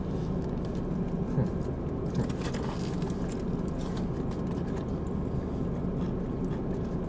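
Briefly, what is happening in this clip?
Steady hum of a car idling, heard from inside the cabin, with a few brief crinkles of sandwich wrapper paper.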